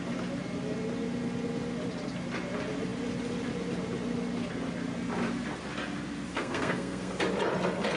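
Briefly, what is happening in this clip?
Caterpillar long-reach excavator's diesel engine running steadily as it digs, with irregular knocks and clanks from the bucket and boom working in the mud.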